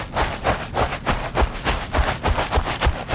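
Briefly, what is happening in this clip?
Footsteps on grass.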